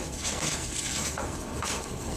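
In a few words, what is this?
gift wrapping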